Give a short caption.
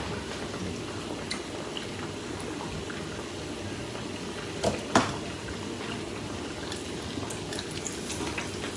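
Batter-coated Oreos frying in a small pot of oil heated to 350 °F: a faint, steady bubbling. It is broken by a few short, sharp clicks and taps of kitchen utensils.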